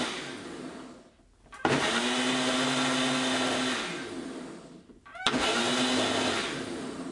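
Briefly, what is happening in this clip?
Personal push-down blender blending a milkshake in three pulses. The motor runs steadily, winds down when the cup is let up.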